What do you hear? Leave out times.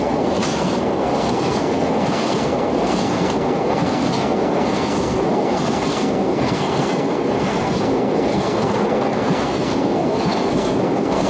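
A freight train hauled by an EF210 electric locomotive passing close by on a short railway bridge: a long run of container wagons, their wheels clacking over the rail joints in a steady rhythm.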